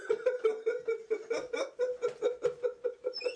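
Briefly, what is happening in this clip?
Sustained, continuous laughter: a fast run of quick, even 'ha-ha' beats.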